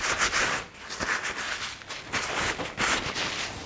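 Gentle smudging strokes rubbing across wet oil paint on a painting board: a quick run of short, soft scratchy rubs, with a brief pause about a second in.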